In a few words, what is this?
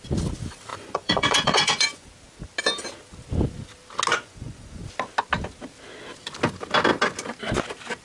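ratchet wrench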